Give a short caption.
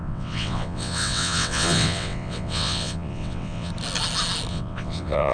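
Spinning fishing reel being cranked in short rasping bursts while a hooked fish is on, over a steady low hum from the boat.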